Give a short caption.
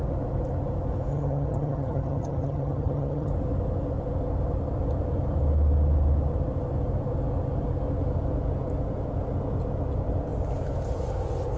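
Steady drone of a truck's engine and road noise heard from inside the cab while driving.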